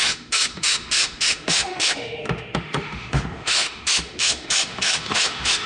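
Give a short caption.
Small hand ratchet clicking in quick runs as the 4 mm cap bolts holding a race car fuel cell's access plate are backed out.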